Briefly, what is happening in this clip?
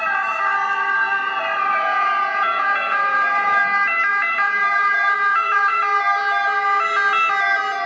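Several ambulance and emergency-vehicle sirens sounding at once: a layer of steady siren tones throughout, and over it a wailing siren that slowly falls, rises and falls again.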